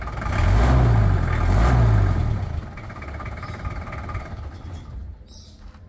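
A car engine revving twice, about a second apart, then dropping back and fading.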